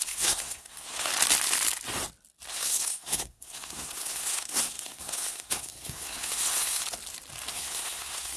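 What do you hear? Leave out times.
Clear slime packed with iridescent glitter flakes being squeezed, folded and stretched by hand, giving a dense run of small crackles in waves.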